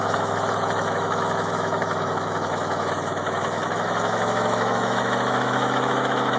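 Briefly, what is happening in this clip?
Tracked snowcat's engine running under load, its pitch rising and falling as it drives.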